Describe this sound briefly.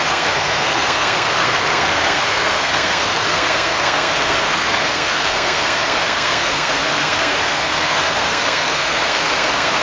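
Heavy downpour of rain falling in a loud, steady hiss onto wet patio tiles and a flooded garden bed.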